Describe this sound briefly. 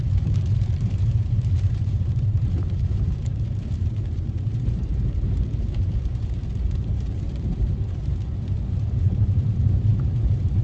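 Inside a car driving on wet roads.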